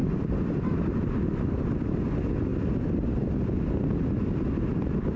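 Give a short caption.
Steady rumble of wind and road noise from a car driving through city traffic.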